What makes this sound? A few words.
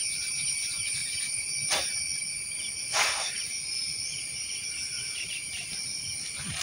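fish splash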